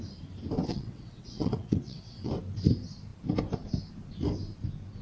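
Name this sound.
knife scraping powder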